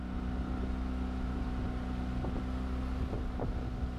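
Outboard motor of an inflatable dinghy running steadily under throttle.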